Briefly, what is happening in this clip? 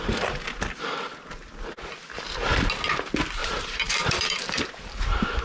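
Climbing on a granite face fitted with steel staples and a chain: irregular scrapes, knocks and clicks of gloved hands and boots on rock and steel.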